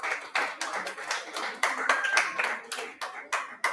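A group of people clapping, with individual sharp claps standing out over a wash of applause; it stops suddenly near the end.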